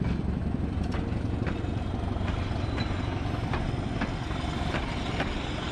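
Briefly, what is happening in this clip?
Diesel shunting locomotive 507 approaching and passing while hauling a passenger train.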